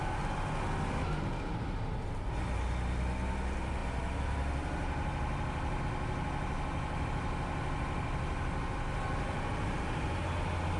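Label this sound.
truck engine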